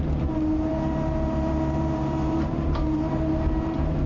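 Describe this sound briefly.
Excavator's diesel engine running steadily with its hydraulics working as the bucket digs and lifts pond mud, heard from inside the cab. The engine note dips briefly a few times as the load comes on.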